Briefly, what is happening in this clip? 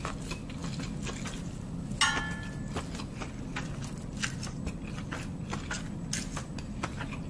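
Close-miked eating of instant noodles: a steady string of soft wet mouth clicks and smacks as forkfuls are slurped in and chewed, over a steady low background hum.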